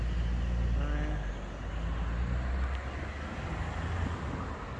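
Road traffic at a busy multi-lane junction: cars and a van passing close by, engines running and tyres on the road over a steady low rumble.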